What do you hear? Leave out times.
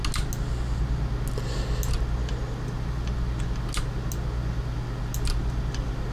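About eight short, sharp clicks from a computer's mouse and keys at uneven intervals as a 3D point-cloud model is navigated, over a steady low hum.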